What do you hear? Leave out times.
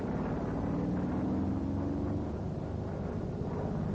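Vought F4U Corsair fighter's radial engine and propeller droning steadily through an Immelmann.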